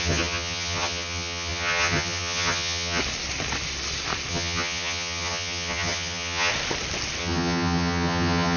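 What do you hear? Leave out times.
Meat sizzling on small iron griddle plates over a wood fire.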